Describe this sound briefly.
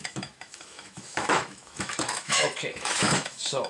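Rusty steel suspension parts clanking and clinking against each other and the workbench as they are picked up and moved: a string of irregular metal knocks, some ringing briefly.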